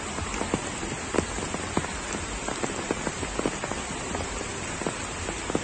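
Steady rain falling, with many separate raindrops striking close by throughout.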